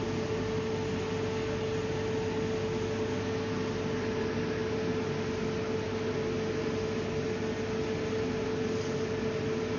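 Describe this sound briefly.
Drum coffee roaster's cooling tray running as freshly roasted beans are stirred to cool them. The stirring arms sweep the beans round over a steady fan and motor hum with a constant mid-pitched tone.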